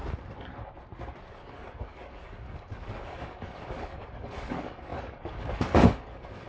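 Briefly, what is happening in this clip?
Thin plastic bag crinkling and rustling as a felt slipmat is handled and pulled out of it.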